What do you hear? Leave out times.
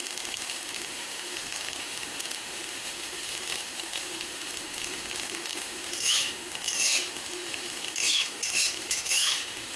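Eggs frying in hot oil in a pan, being browned: a steady sizzle.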